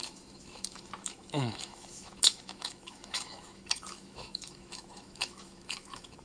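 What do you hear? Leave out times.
Close-miked eating sounds of a man biting meat off a barbecue chicken drumstick and chewing it, with many short wet smacks and clicks.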